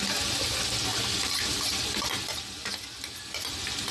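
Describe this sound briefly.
Ginger and garlic paste frying in hot oil in a large aluminium pot, sizzling while a steel ladle stirs and scrapes against the pot.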